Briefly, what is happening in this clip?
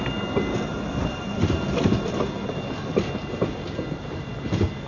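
Articulated tram rolling past at low speed, its wheels knocking and clicking irregularly over the points and rail joints of the trackwork, over a steady rolling rumble.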